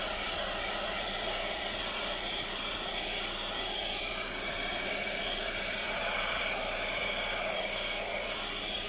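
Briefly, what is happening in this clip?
Piranha PVC 4005 cigarette-lighter-powered handheld car vacuum cleaner running steadily as its nozzle is worked over the car's floor carpet.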